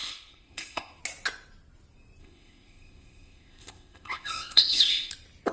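Indian ringneck parrot calling in high-pitched, squeaky notes that glide up and down. A few sharp clicks come about half a second in, the middle is quiet, and the calls start again and end in a long, steady, whistle-like note.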